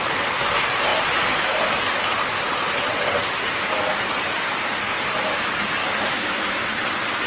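HO-scale model trains running on track: a steady rush of wheels on rail, with a faint on-and-off whine. The Jouef TGV Duplex passes close by at the start, with a single sharp click as it goes and a slight groan from the transmission on its two powered axles.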